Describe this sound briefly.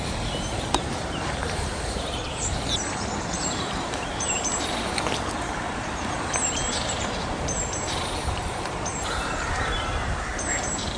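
Small birds chirping and singing in short, high repeated phrases over a steady low outdoor background noise.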